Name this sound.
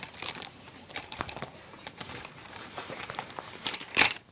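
plastic pouch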